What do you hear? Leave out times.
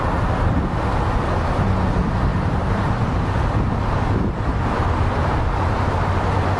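NJ Transit electric train with multilevel cars passing.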